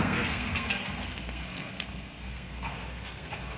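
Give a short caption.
Railway noise at a station: a steady low rumble from trains.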